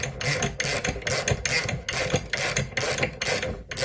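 A ratchet clicking in a steady rhythm, about two and a half strokes a second, as it turns the screw of a sight pusher to drive a 1911's rear sight out of its dovetail. It stops near the end.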